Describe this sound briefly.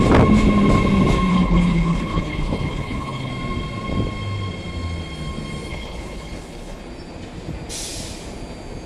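BART Fleet of the Future six-car train with IEC Holden traction motors pulling into a station platform and braking to a stop.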